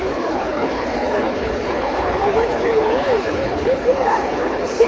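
Overlapping chatter of many voices in a crowded large hall, no single word standing out.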